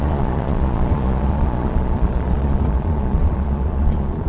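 Steady road and wind noise with the engine running underneath, heard inside a supercharged 2006 Jaguar XKR convertible cruising at speed. A single sharp click comes near the end.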